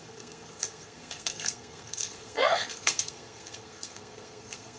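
Handling noise as a choker necklace is worked off its display card: scattered small clicks and rustles, with a short rising tone about two and a half seconds in.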